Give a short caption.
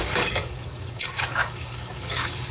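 Diced potatoes and bell peppers frying in a cast-iron skillet, sizzling steadily while a spoon stirs and scrapes them, with frequent sharp clicks and knocks of the spoon against the pan. A steady low hum runs underneath.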